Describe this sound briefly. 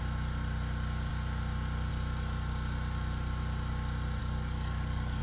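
DuroMax XP4850EH dual-fuel generator running steadily on propane.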